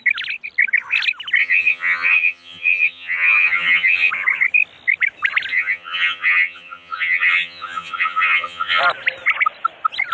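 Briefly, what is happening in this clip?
Female common quails calling: a dense, rapid stream of short, high chirping notes.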